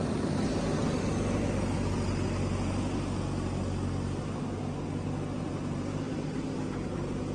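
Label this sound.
backhoe engine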